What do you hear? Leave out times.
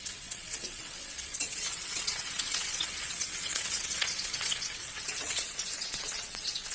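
Sliced onions sizzling in hot oil in a kadai, with the steady high hiss broken by frequent short clicks and scrapes of a spatula stirring them against the pan.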